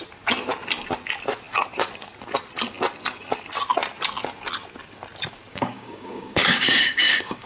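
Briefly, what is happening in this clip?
Close-miked wet chewing and lip smacks of braised beef bone marrow, with several longer slurps as marrow is sucked out of the hollow bone segments.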